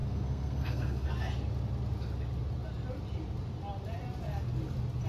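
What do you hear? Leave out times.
Cabin sound of a 2019 New Flyer XD60 articulated diesel bus on the move: a steady low engine and drivetrain drone with road noise.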